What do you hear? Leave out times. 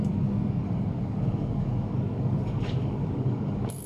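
Small tabletop ultrasonic cleaner running, a steady low hum under a high hiss.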